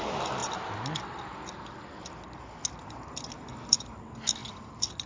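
A hiss fades out over the first second; after that comes light, irregular clicking and jingling of a pit bull's metal chain collar and leash clip as the dog walks and sniffs along the pavement.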